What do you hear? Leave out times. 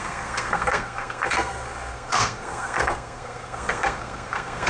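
VHS cassette being inserted into an open Sanyo FWZV475F VCR/DVD combo deck, the loading mechanism drawing it in: a series of sharp mechanical clicks and clunks from the cassette carriage and gears.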